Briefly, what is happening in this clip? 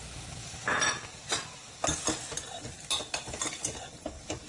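Vegetables sizzling in hot oil in a pressure cooker while a spoon stirs them, clicking and scraping against the metal pot.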